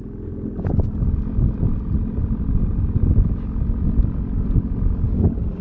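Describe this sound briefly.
Evinrude E-TEC 60 two-stroke outboard running at raised idle in its automatic winterization fogging mode.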